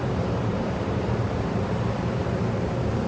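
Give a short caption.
Steady loud rushing noise with a low, even machinery hum underneath, unchanging throughout.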